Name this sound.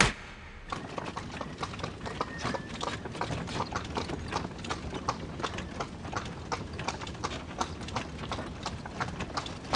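horse hooves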